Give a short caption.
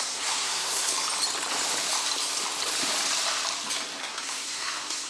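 Brooms sweeping litter of broken glass, cans and bottles across a hard floor: a steady scraping hiss with clinking glass and metal, over a faint steady hum.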